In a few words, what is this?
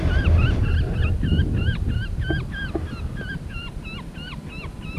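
animal call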